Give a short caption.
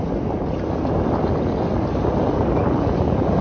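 Wind rumbling on the microphone.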